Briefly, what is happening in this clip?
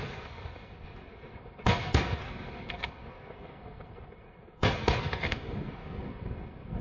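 Daytime fireworks: aerial shells bursting overhead with sharp bangs, each trailing off in an echo.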